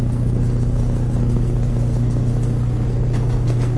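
Soft dabbing of a small paintbrush stippling oil stain onto the base of a reproduction antler, with a few faint taps near the end, over a steady low hum.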